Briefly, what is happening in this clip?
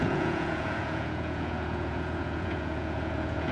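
Diesel engine of a Caterpillar E70 hydraulic excavator running steadily while it digs and loads soil into a dump truck.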